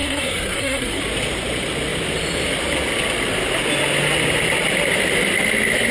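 Steady running noise of a double-decker tram heard from its upper deck: motor hum and wheels on the rails, with street traffic around. It grows a little louder about five and a half seconds in, with a brief high-pitched sound.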